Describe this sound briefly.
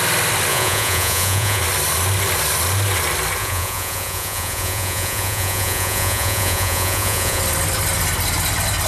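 1970 Corvette's 454 big-block V8 idling steadily just after starting.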